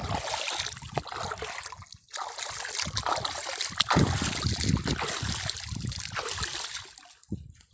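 Water splashing and trickling, with a short break about two seconds in, fading away near the end.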